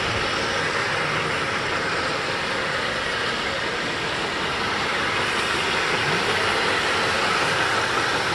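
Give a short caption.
Steam locomotive standing in steam, hissing steadily.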